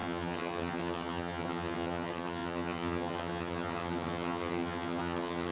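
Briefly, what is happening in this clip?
Mountain stream pouring down a rocky cascade: a steady, unbroken rush of falling water.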